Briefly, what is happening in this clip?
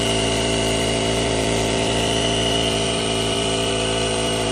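Portable car-powered tyre inflator's compressor switched on, running steadily as it pumps air into an under-inflated car tyre.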